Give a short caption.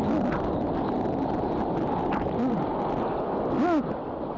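Rushing whitewater and wind on a surfboard-mounted action camera as the board rides through breaking foam.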